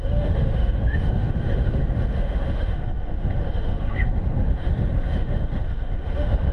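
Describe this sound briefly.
Wind buffeting the microphone over the rumble of a bicycle rolling along a snowy path, with faint short squeaks now and then.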